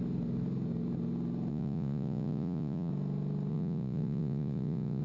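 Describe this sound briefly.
NASCAR stock car's V8 engine heard from inside the car, pulling away with the revs climbing and dropping several times.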